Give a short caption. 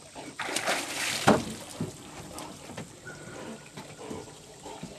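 A dog swimming, with small sloshes and laps of water.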